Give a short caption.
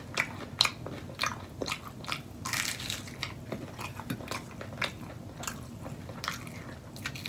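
A person eating tacos: wet chewing and small mouth clicks, with a few louder crunchy bites.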